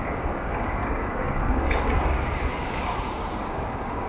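City street traffic noise: a steady hum of road traffic with a low rumble that swells about halfway through, plus a few faint clicks.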